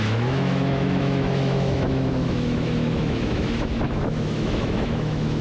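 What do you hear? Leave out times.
Sea-Doo jet ski engine running under way.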